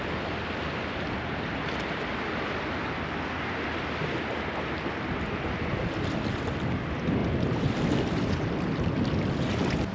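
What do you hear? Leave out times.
Steady rushing noise of Rhine water lapping at a stony riverbank, mixed with wind on the microphone.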